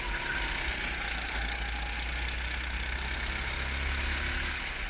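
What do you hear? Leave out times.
250 cc four-stroke kart engine heard on board at racing speed, its note rising and falling as the driver gets on and off the throttle through the corners, over a steady low rumble.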